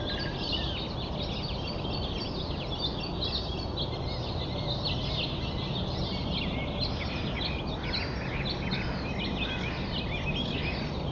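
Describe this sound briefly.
Outdoor nature ambience: many birds chirping continuously over a steady low rumble.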